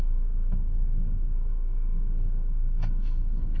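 Car engine idling while stationary, heard from inside the cabin as a steady low rumble. Several sharp clicks come in the last second.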